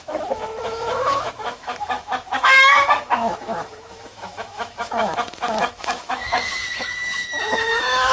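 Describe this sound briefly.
Chickens clucking and giving short, sharp calls.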